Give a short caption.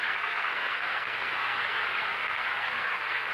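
Studio audience applauding steadily, heard on an old 1951 radio broadcast recording.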